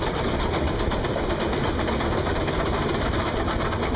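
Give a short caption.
Narrow-gauge steam locomotive's whistle.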